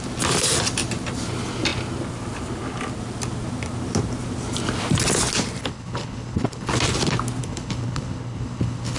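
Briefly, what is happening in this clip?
LEGO Technic plastic parts clicking and clattering as they are handled, pressed together and set down on a table: irregular small clicks.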